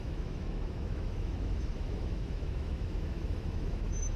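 Steady low rumble of street traffic mixed with wind buffeting the microphone on a moving bicycle.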